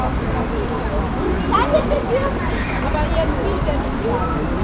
playground ambience and fountain at Hessenpark, Linz.
(Sony PCM)